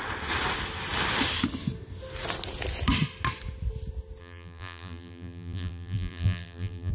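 A firecracker fuse sizzling for about two seconds, then two sharp bangs close together as China-Cracker firecrackers go off.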